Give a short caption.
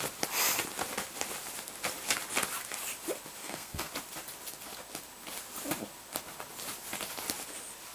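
Bedding rustling and scratching as a Bengal kitten swats, grabs and claws at a feather wand toy on a duvet.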